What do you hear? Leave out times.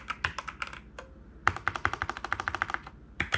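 Typing on a computer keyboard.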